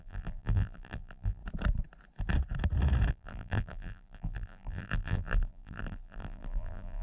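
GoPro in its waterproof case knocking and scraping about in stream water: rapid, irregular knocks and scrapes over a low rumble of moving water.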